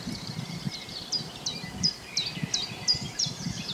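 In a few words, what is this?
songbirds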